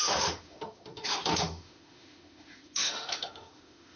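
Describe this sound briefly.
Spatula scraping against a metal kadhai while stirring peas and mushrooms in masala.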